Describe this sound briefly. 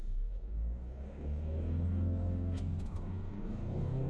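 Cabin noise of the 2020 Peugeot Expert's 2.0-litre turbo-diesel four-cylinder at around 100 km/h in fourth gear, slowing gently: a steady engine drone under road and tyre noise.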